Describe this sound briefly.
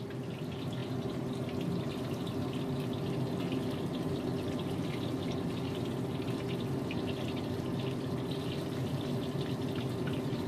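Starch-coated chicken pieces deep-frying in a wok of hot oil.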